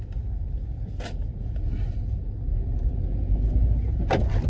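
Low rumble of a car's engine and tyres heard from inside the cabin while it is being driven, growing gradually louder, with a short click about a second in and a louder knock near the end.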